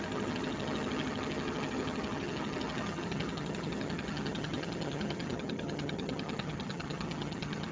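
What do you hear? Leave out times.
Garden tractor engine running under way through a short, straight side exhaust pipe: a loud, rapid, even pulsing exhaust note.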